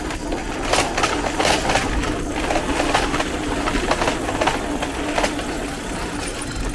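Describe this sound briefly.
Electric bike with a 48 V 1000 W rear hub motor rolling over cobblestones.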